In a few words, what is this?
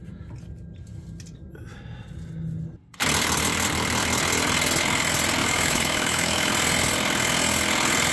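impact wrench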